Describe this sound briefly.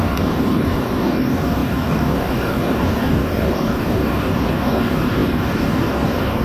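Steady engine-room machinery drone with a constant low hum. This is the ship's auxiliary machinery running, not the main engine, which is stopped and opened up for piston overhaul.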